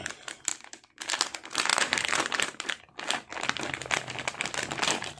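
Crinkling of a metallized plastic anti-static bag as it is pulled open and handled. It comes in two louder spells and dies down near the end.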